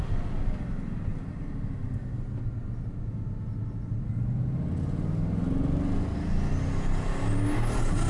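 Bugatti Chiron Sport's quad-turbocharged 8.0-litre W16, heard from inside the cabin. It runs quieter for a few seconds, then accelerates from about four and a half seconds in with a rising engine note and a climbing turbo whistle. The whistle peaks and drops away near the end with a rush of air.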